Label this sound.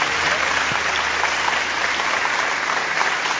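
applause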